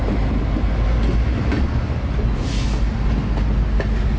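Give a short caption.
Freight train rolling slowly past on jointed track: a refrigerated boxcar's wheels and trucks rumbling over the rails.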